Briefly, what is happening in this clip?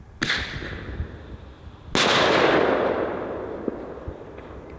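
A 45 mm firework ball shell is fired from its mortar tube with a sharp bang.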